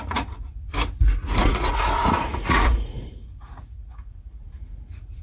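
Sheet-plastic model parts being handled: a couple of light clicks, then about a second of scraping and rubbing as a plastic piece is slid over the model's plastic saucer, ending in one sharp tap just under three seconds in.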